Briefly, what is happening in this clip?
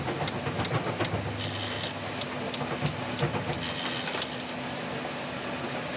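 Impact wrench hammering in rapid rattling bursts as it loosens the bolts on a wheel loader's wheel-side hub, over a steady machine hum.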